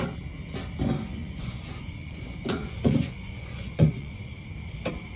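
A few short knocks and clicks of plastic push-pin clips being worked out of a Jeep Wrangler JK cowl, the loudest about three and four seconds in. Crickets chirp steadily underneath.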